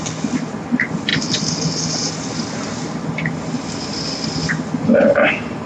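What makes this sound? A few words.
vape mod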